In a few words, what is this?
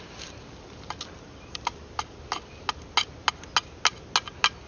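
chopping knife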